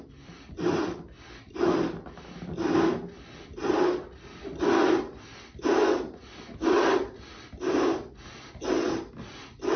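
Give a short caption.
A large clear balloon being blown up by mouth.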